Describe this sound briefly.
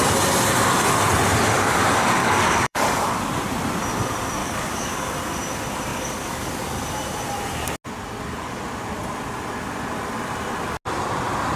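Street traffic on a city bridge.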